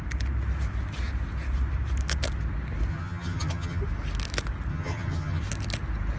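Samoyed chewing and biting a plush toy, making irregular sharp clicks and crackles over a steady low rumble.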